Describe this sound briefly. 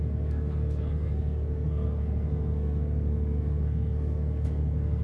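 Inside a Class 170 Turbostar diesel multiple unit running at speed: a steady low drone and hum from its underfloor diesel engine and transmission and the wheels on the rails, with a constant mid-pitched tone above it and a few faint ticks.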